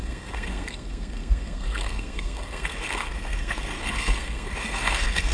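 Shallow pond water sloshing and tall grass brushing against the camera as its wearer wades out of the water and pushes up the bank, with a few faint splashes and rustles. A steady low rumble on the microphone runs underneath.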